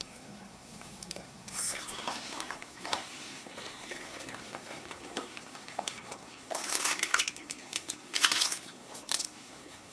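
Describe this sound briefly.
Parchment paper and a silicone baking mat rustling and crinkling as the mat is laid over batter on a baking tray and pressed down by hand.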